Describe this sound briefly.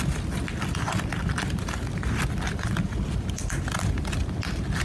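9 mm plastic strapping band crinkling and clicking as it is bent, folded and threaded by hand while weaving: a faint, irregular run of sharp crackles and clicks.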